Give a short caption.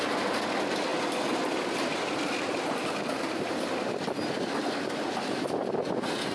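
Loaded diesel freight train passing close by.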